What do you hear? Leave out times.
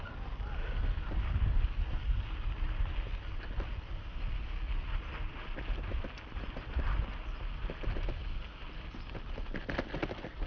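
Wind buffeting the microphone: a gusty low rumble and rush that rises and falls.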